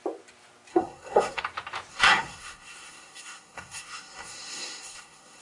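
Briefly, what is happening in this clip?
Metal reel-mower parts being handled and rubbed during rust removal: a few sharp clinks and knocks.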